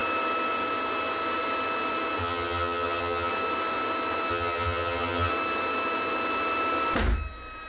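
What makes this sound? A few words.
balloon pump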